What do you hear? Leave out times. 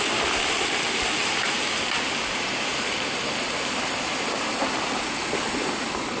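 Tri-tip steaks sizzling on a gas grill: a steady hiss that slowly fades, with a few faint clicks.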